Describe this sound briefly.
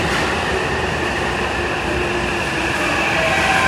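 Toei Mita Line 6500-series subway train pulling into an underground station, with steady running and wheel noise. Its electric traction motors' whine falls in pitch as the train brakes.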